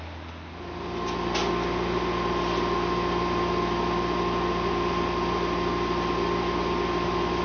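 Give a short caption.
An electric machine motor runs with a steady hum.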